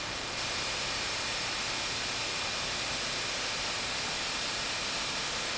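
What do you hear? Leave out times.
A pure 8848 Hz sine tone, a single steady high-pitched whistle held at constant level, used as a speaker test and speaker-cleaning tone.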